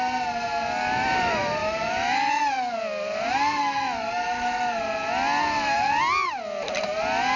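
Brushless motors and propellers of a 3.5-inch FPV quadcopter with Emax 2004 3000KV motors whining as it flies low. The pitch swoops up and down with the throttle, climbs steeply and then drops hard about six and a half seconds in.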